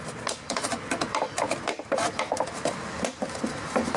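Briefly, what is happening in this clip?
Thin clear plastic of a cut-open 2-litre soda bottle crackling and crinkling in quick, irregular sharp clicks as hands squeeze, flex and fit the pieces together, over a steady machine hum.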